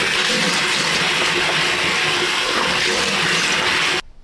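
Running water, a steady rushing that cuts off suddenly near the end.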